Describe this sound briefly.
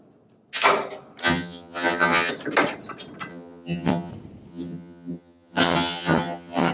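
Clanks and rattles of tools on a vehicle's front end.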